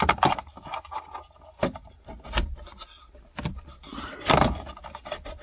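Brake controller module and plastic trim being pushed into the lower dashboard of a 2016 Ford F-150: a run of sharp plastic clicks and knocks with some scraping, loudest about four seconds in.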